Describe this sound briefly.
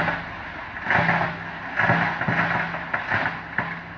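Sumitomo SH130 excavator working gravel.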